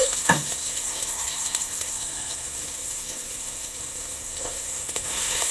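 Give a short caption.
Slivered garlic frying in oil in a stainless steel pot: a steady sizzle.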